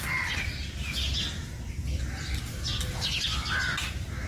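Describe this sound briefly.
Several small birds chirping and calling without pause, many short overlapping calls, over a low steady rumble.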